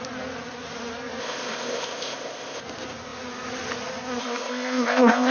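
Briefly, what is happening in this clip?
Honeybees buzzing around an open hive, a steady low hum.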